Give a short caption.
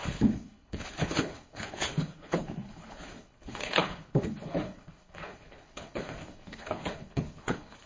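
Cardboard shipping box and plastic bag being handled as a heavy 15-inch subwoofer is lifted out.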